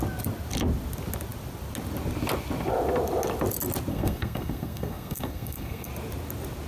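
A bunch of car keys jingling, with scattered light clicks as a key is fitted into a car door lock.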